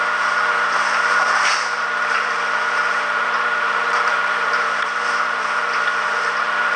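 Steady electrical hum made of several fixed tones over a hiss, with a faint click about five seconds in.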